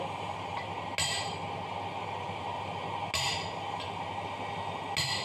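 Hammer striking a steel punch set in a bearing bore of a dough mixer's cast gearbox housing, driving a ball bearing. Four sharp metallic blows, each with a brief ring, the last two close together.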